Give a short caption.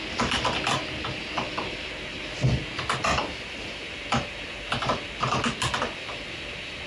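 Typing on an IQUNIX A80 mechanical keyboard fitted with Gateron Yellow linear switches and its stock spacebar. The keystrokes come in short irregular runs with brief pauses between them.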